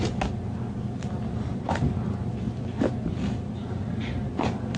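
Four faint, sharp clicks spread about a second apart over quiet room tone.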